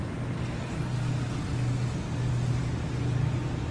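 Series 2 Waratah B-set electric double-deck train rolling slowly past, with a steady low hum.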